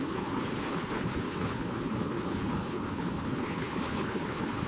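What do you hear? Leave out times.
Steady rushing of water from the Iguaçu Falls and the white-water rapids below them, a dense even noise with no break.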